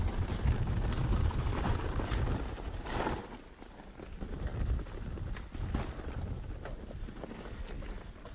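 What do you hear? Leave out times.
Mountain bike descending a rough dirt trail, heard from a rider-mounted action camera: a heavy low rumble of wind buffeting the microphone, with constant clattering and rattling of the bike over roots and rocks.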